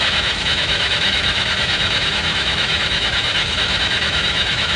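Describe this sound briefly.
SB7 spirit box sweeping through radio stations: a steady hiss of radio static.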